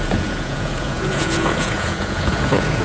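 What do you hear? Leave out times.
Spatula stirring and scraping chicken strips, onions and green peppers around a non-stick frying pan, in irregular scrapes and taps, over a low sizzle of the frying.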